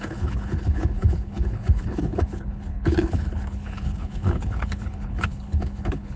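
Eating sounds: chewing, with irregular clicks and small knocks of a fork against a paper plate. A steady low hum runs underneath.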